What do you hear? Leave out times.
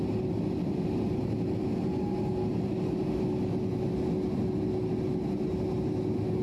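Boeing 767-400ER cabin noise.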